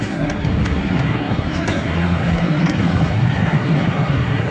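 A steady low mechanical hum, with scattered light clicks from a socket wrench and hand tools working at a car seat's mounting bolts.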